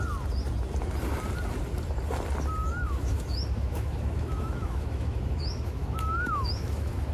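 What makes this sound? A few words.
bird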